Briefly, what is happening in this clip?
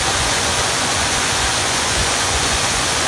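Two-tier waterfall pouring and splashing at its base: a constant, even rush of falling water. An uneven low rumble from wind on the microphone comes and goes underneath.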